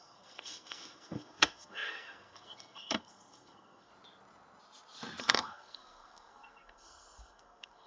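Handling noise at the back of a vehicle: a few sharp clicks and knocks, the sharpest about one and a half seconds in, then a short, louder noisy burst just past halfway.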